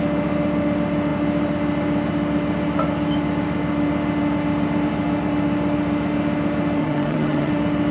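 Steady drone of a ship's machinery running at anchor: a continuous hum with one strong low note and a fainter higher one, unchanging throughout.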